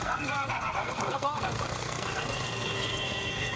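A shouting voice over the steady running of motorbike engines, with a steady high-pitched tone through the second half.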